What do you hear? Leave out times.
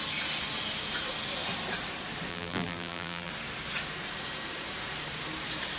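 Bonnell spring assembly machine running.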